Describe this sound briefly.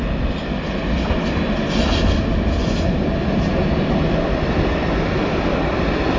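Train moving through a station.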